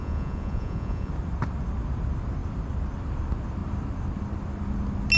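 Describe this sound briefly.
Steady low outdoor rumble with a few faint ticks.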